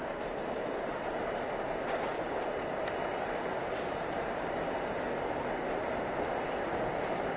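R32 subway train running at speed through a tunnel: a steady rumble of wheels on rail and running gear, with a few faint clicks from the track.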